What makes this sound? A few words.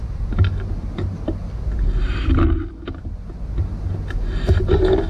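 hand tools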